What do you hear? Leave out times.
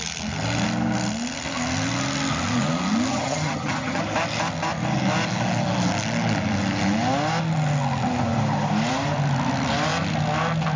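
Several six-cylinder demolition derby cars revving hard at once, their engine notes rising and falling over one another, with occasional bangs from cars hitting each other.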